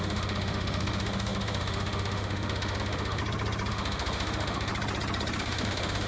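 Diesel tractor engine idling steadily, with a fast, even chugging beat.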